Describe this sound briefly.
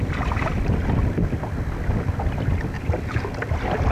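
Wind rumbling on the microphone and water moving around a plastic kayak on open sea.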